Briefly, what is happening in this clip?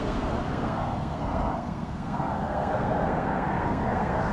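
Fighter jets flying over in formation, their engine roar loud throughout.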